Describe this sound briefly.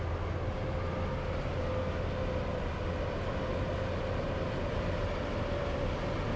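Crawler bulldozer's diesel engine running steadily under load as it pushes soil, a heavy low rumble with a steady mid-pitched engine note.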